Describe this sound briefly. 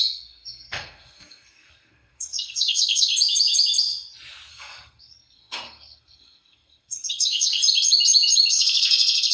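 Small caged songbird singing.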